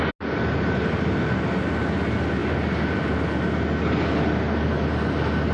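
Steady din of sugar mill machinery: a continuous rumbling clatter with a low hum and a thin, steady whine running through it. It cuts out for an instant just after the start.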